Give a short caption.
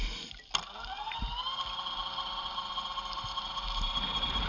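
Underwater diver-propulsion scooter's electric motor whining steadily, heard underwater.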